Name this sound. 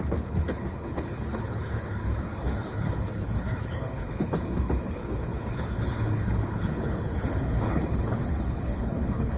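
freight train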